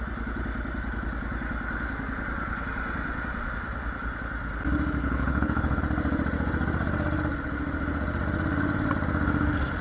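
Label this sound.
motorcycle engine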